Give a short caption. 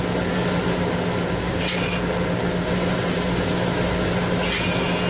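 Steady low hum of an M7 commuter railcar's equipment heard inside its restroom.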